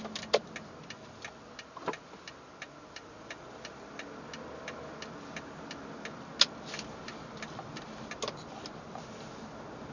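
Car's turn signal clicking steadily, about three clicks a second, over low road and engine noise inside the cabin. A few louder knocks break in, the loudest a little before six and a half seconds in.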